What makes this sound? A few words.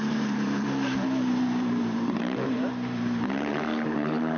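car engine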